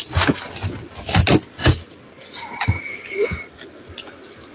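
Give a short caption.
Paper rustling and scratching as hands press and handle a small woven piece of paper strips on a desk mat.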